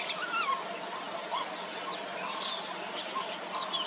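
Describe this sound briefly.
Many short, high-pitched chirps and twitters throughout, over a faint steady low hum.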